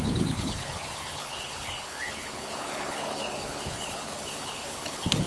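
A European robin singing faintly from the trees in short, high phrases. Two loud low bursts of wind buffeting the microphone, one at the start and one near the end, with a sharp click just before the second.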